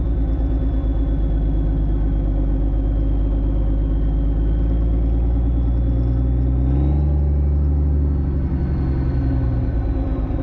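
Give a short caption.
Semi truck's diesel engine running at low speed while reversing with a lowboy trailer, with a thin high whine drifting slowly in pitch.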